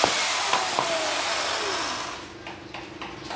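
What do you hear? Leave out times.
Makita corded electric chainsaw cutting into a wood block at full speed, its motor whine falling in pitch each time the trigger is released.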